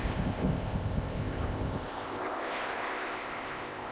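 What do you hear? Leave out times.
Sea surf washing in surges.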